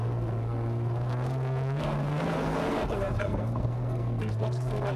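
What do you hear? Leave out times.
Turbocharged Nissan GQ Patrol's TB42 petrol straight-six driving hard on a rough dirt track, its engine note rising and falling again and again as the revs change, with steadier stretches in between.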